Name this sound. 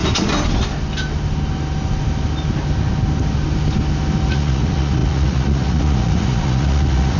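freight train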